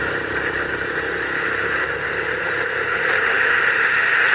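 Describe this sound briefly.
Steady rushing hiss of a motor scooter riding on a rain-soaked road: tyres on wet asphalt and wind over the mounted camera.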